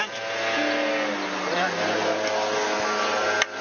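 A single sharp hammer blow on pallet wood near the end, over a steady, held pitched sound that shifts in steps between notes.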